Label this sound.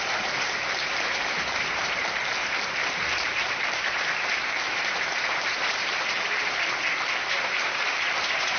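applause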